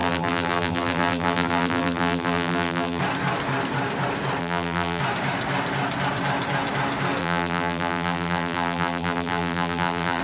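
Four-line napkin tissue folding machine running at speed: a steady, rapid, even mechanical clatter over a constant motor hum.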